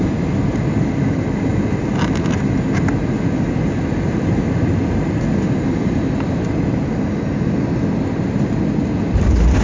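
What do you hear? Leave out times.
Steady cabin noise of an airliner on its landing approach: engine and airflow rumble at an even level.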